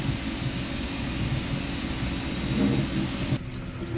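Steady background rumble and hiss of room and microphone noise with no one speaking. The hiss cuts off sharply about three and a half seconds in, leaving only the low rumble.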